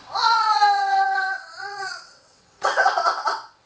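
A woman crying out in pain under a hard leg massage: one long, high wail of about a second, a short second cry, then a harsh, rasping outburst near the end.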